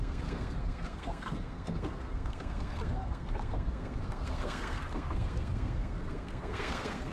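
Wind buffeting the microphone over choppy water lapping against a kayak's hull, with a couple of brief louder washes of water.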